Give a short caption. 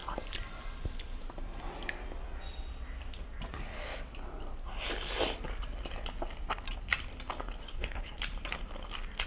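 Close-miked mukbang eating: chewing and crunching of crisp golgappa puris filled with yogurt and Maggi noodles, with many short sharp crunches and wet mouth sounds.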